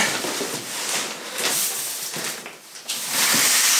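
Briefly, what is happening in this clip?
Large cardboard monitor box being handled and stood on a table: cardboard rubbing and scraping.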